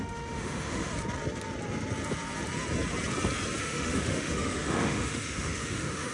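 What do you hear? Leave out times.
Sur-Ron electric dirt bike's motor whining while riding along a dirt trail, its pitch rising and falling gently with speed over a steady rush of wind and tyre noise.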